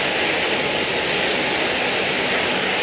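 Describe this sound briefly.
Jet airliner engines running steadily.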